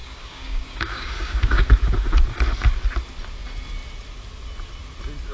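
Knocks and rubbing rumble close to the microphone, loudest between about a half and two and a half seconds in, then a quieter steady rumble.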